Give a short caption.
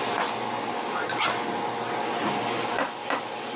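Ground turkey sizzling in a nonstick frying pan as a spoon stirs and breaks it up, with a steady hiss and several sharp scrapes and taps of the spoon on the pan.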